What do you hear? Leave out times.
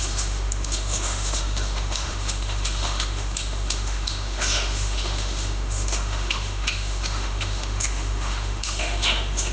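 Wet chewing and mouth smacks from eating whole cooked octopus heads: many short, sharp clicks over a steady low hum.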